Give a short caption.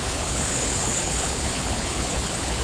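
Outdoor bush ambience: a steady high insect drone.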